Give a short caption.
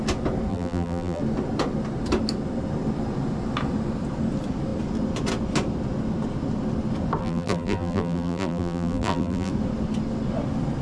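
Indoor air-conditioning unit running with a steady hum, with scattered sharp clicks and taps of a screwdriver working the screws of its metal access panel.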